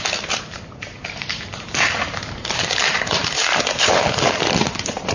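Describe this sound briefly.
A shiny trading-card pack wrapper being crinkled and opened by hand.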